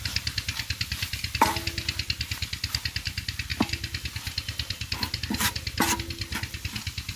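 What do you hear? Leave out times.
Wooden spoon stirring mutton keema on a large iron tawa, with several sharp knocks and scrapes against the griddle, some leaving a short metallic ring. Under it runs a steady, fast, even pulsing like an engine running in the background.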